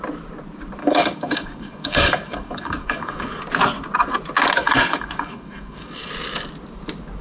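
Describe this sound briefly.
Scattered clicks and taps of hands handling parts inside an open Dell desktop computer case around the CPU socket and cables, with quiet between.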